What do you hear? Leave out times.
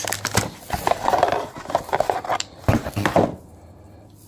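A plastic wrapper crinkling and tearing as it is pulled open by hand.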